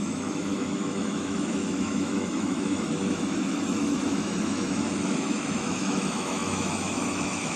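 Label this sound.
airplane engine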